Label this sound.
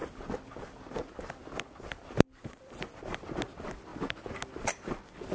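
footsteps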